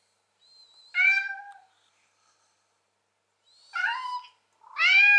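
Smartphone ringtone of recorded cat meows playing from the phone's speaker: three meows, the last the loudest, the first two each led by a short thin whistle.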